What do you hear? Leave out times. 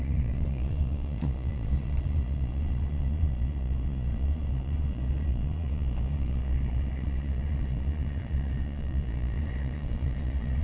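Tokaido Shinkansen Nozomi bullet train running at speed, heard from inside the passenger cabin.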